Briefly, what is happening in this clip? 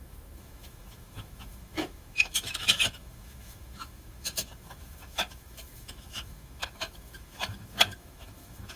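Irregular sharp metal clicks and clinks from the cast-iron parts of a Stanley No. 5 bench plane being handled and fitted together.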